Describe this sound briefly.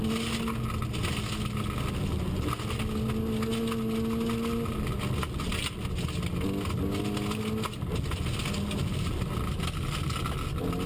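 Mk1 Mini Cooper S's four-cylinder A-series engine at full rally pace. The engine pitch rises hard several times and drops sharply at each upshift, over loud tyre and gravel noise inside the stripped cabin.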